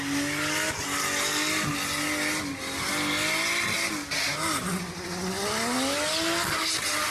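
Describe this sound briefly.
Car engine held at high revs during a burnout, rear tyres spinning and screeching on the asphalt.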